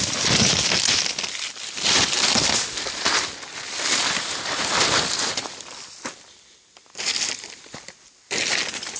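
Plastic tarp rustling and crinkling as it is brushed aside, louder over the first few seconds, then fainter, broken-up footsteps on dry leaf litter.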